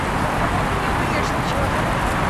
Ligovsky Ave, Sankt-Peterburg, Russia - Walking along Ligovksy Avenue
Walking along Ligovksy Avenue in the afternoon with a Zoom H4N Pro, recording traffic, passersby and shops holding horizontally pointing in front of me
Северо-Западный федеральный округ, Россия, November 2019